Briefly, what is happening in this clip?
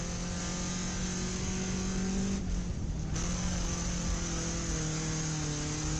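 Dirt-track race car's engine heard from inside the car, running hard at high, steady revs.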